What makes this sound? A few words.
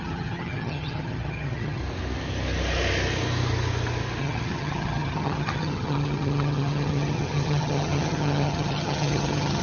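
birds, motorcycle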